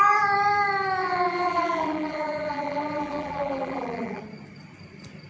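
An angry cat's yowl in a standoff with another cat: one long, drawn-out call, its pitch sliding slowly downward until it dies away about four seconds in.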